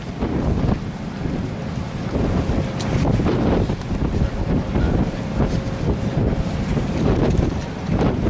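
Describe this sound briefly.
Wind blowing hard on the microphone: a loud, gusty low rumble that rises and falls.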